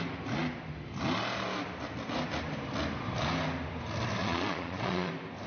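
Bounty Hunter monster truck's engine revving hard, its pitch climbing and dropping again and again as the truck drives and jumps.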